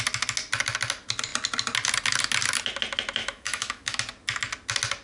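Akko Jelly White linear mechanical keyboard switches typed on rapidly in a keyboard with only a few keycaps fitted: dense runs of keystroke clacks with brief pauses between them.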